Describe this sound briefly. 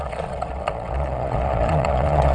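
Bicycle rolling along a wooden boardwalk: a steady rumble from the tyres on the planks, with frequent small clacks and rattles.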